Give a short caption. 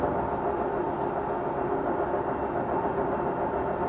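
Singapore MRT train running at speed, heard from inside the carriage.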